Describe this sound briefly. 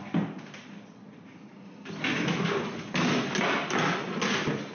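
A Weimaraner's claws scrabbling on a hardwood floor as it paws at and chases a toy ball, with the ball knocking and skittering across the boards.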